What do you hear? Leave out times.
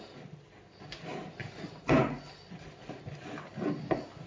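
Hands kneading a stiff dumpling dough, with several sharp knocks as it is pressed and turned.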